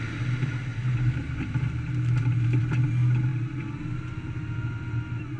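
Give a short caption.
Heavy diesel machinery running steadily: a wheel loader's engine up close, with a Bandit Beast 3680 horizontal grinder chewing sawmill offcuts into chips.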